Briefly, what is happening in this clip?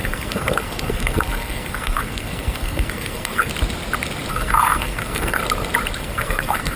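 Underwater ambience.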